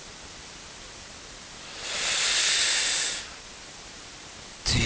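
A soft breath out near the microphone, an even hiss lasting about a second and a half. Near the end a man's voice starts.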